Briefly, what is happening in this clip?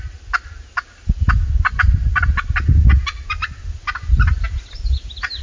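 Turkeys calling: a long run of rapid clucking notes mixed with small high peeping calls, over a low rumble that comes and goes.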